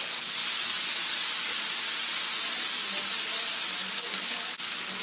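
Chopped bacon frying in a skillet: a steady sizzle with faint crackles.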